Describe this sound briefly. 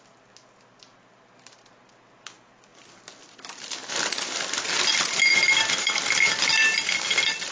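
A plastic bag crinkling as crisp fried dough twists (mahua) are tipped out of it, clattering and clinking onto a stoneware plate.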